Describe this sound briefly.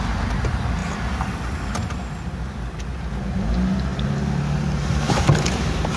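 Car cabin sound while the car waits in stopped traffic: a steady low engine-and-traffic rumble.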